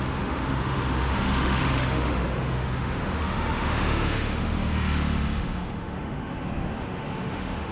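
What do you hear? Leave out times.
Busy road traffic.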